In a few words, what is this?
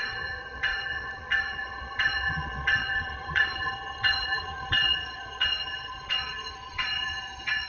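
train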